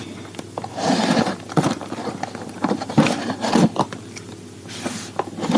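A cardboard Lego set box being handled and opened by hand: scrapes and rustles of cardboard with scattered light taps, and one sharp knock just before four seconds in.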